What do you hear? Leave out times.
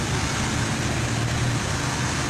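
A 4x4 pickup's engine running steadily with a few short rises and falls in pitch.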